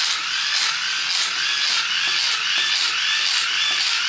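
CDR King hand-crank USB dynamo being cranked by hand, its plastic gears whirring steadily under the load of a USB light. The pitch rises and falls about twice a second, with each turn of the crank.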